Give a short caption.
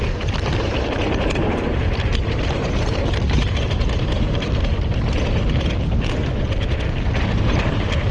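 Mountain bike riding down a dirt flow trail: wind rumbling steadily on the mounted camera's microphone over the hum of tyres on dirt, with a constant patter of small clicks and rattles from the bike.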